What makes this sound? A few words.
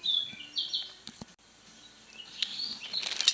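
birds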